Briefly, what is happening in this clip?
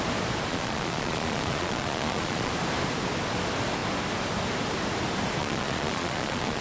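Steady rush of a tall multi-tiered waterfall pouring down a rock face into a rocky stream bed, a dense, even noise.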